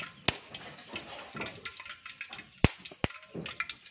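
Live salted fish flapping and slapping wetly against one another in a steel bowl, with three sharp cracks, the middle one the loudest.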